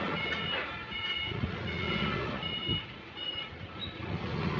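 Forklift's reversing alarm beeping, about five even beeps a little under a second apart, over the forklift's engine running; the beeps stop about two-thirds of the way through.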